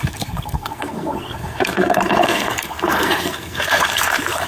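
Shallow water splashing and sloshing as people wade and handle floating plastic-bottle traps: irregular small splashes and trickles, quieter at first and busier from about one and a half seconds in.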